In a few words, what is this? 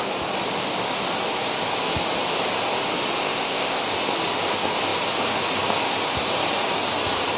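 firework fountain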